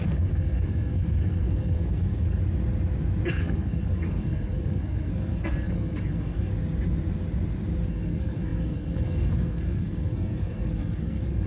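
Steady low rumble inside the cabin of a parked Airbus A320, with a steady mid-pitched whine under it. Two brief sharp sounds, like a knock or a cough, come about three and five and a half seconds in.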